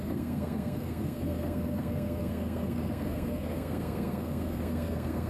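A heavy engine running steadily at an even speed, a low constant hum with no change in pitch.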